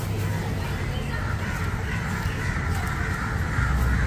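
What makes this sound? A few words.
crow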